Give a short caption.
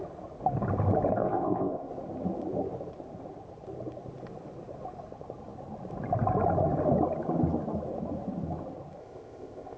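Scuba diver's regulator exhausting exhaled breath, heard underwater.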